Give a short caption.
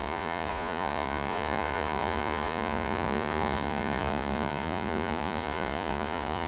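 A diesel-hauled express passenger train passing at speed.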